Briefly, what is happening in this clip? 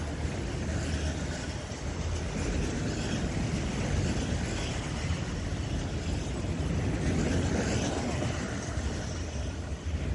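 Freight train cars, including autorack cars, rolling past close by.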